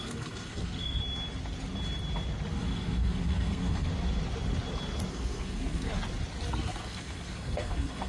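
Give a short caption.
Street noise of vehicles running and a low rumbling, with indistinct voices in the background and a faint steady high-pitched whine.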